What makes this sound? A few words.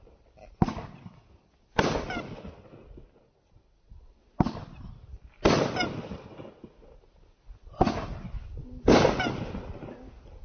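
firework cake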